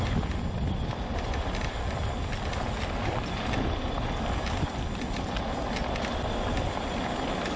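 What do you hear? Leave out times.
Homemade all-wheel-drive off-road mobility scooter riding along at a steady speed: an even motor hum over a rough, continuous low rumble from the ride.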